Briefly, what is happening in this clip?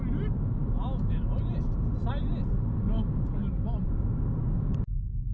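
Steady road and engine rumble inside a moving car's cabin.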